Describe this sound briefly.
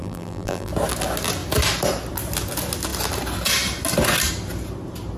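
Shipping-box packaging being handled: sharp clicks and knocks as the foam lid is lifted out.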